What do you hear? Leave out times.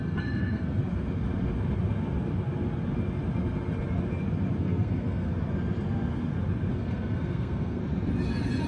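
Loram rail grinder train moving along the track: engines and wheels rumbling steadily.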